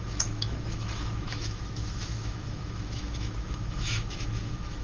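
Paper collage pieces being handled and pressed down by hand: light rustles and taps, with a sharp click about half a second in and a brief rustle near the end, over a steady low hum.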